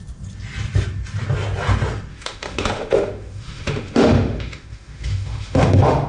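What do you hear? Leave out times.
Kitchen handling sounds: scattered knocks and clatter of a container and utensils around an aluminium pot.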